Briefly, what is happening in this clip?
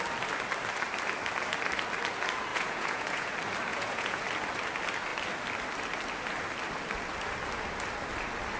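Large theatre audience applauding steadily: an ovation after the performance.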